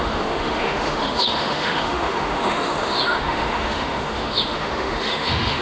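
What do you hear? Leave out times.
Small birds chirping and twittering on and off over faint steady outdoor background noise, with a few brief knocks.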